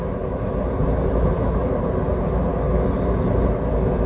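Steady low background hum of room noise with a faint steady tone, and no distinct sounds.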